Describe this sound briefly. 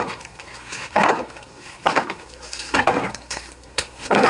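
Logs and old boards dropped one by one onto a steel folding sawhorse.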